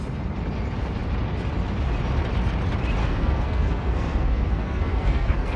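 Deep, loud rumble of the giant mobile city's machinery, building steadily. About five and a half seconds in it cuts off and a held low chord of several steady tones takes over.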